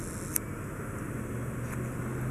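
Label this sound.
truck engine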